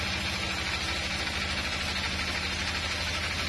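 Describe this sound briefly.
Band sawmill running steadily, a continuous low machine hum with a higher whir over it.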